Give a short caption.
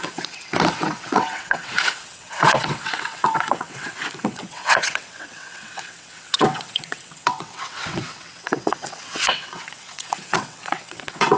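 Hands-on food preparation: irregular sharp clicks and knocks of a knife cutting vegetables on a wooden board and of raw beef rib pieces being handled on a metal tray.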